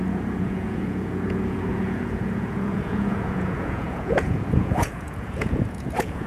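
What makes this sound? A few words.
golf club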